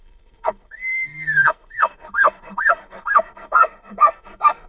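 An elk bugle: a high whistle slides up about a second in, is held briefly over a low growl and breaks downward, followed by a run of about eight chuckles, roughly two a second, each with a low grunt beneath it.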